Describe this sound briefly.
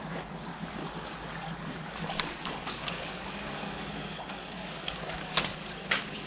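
Electric trolling motor humming steadily as the boat is moved along a dock, with a few scattered light clicks and knocks on the boat.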